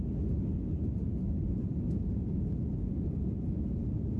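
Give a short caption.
Jet engine and airframe noise of an Airbus A320 heard inside the cabin as it moves along the runway for takeoff: a steady loud rumble.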